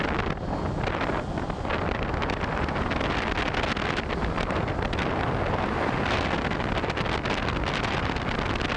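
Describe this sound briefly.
Steady, loud wind rush on the onboard camera's microphone of a Talon FPV model airplane in flight, the airstream over the airframe covering any motor sound.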